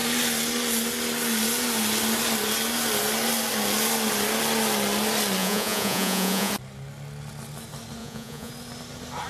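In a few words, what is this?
pulling engine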